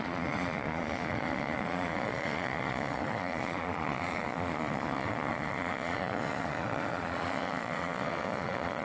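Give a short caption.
A steady, loud engine drone with a constant low hum, running on without a break.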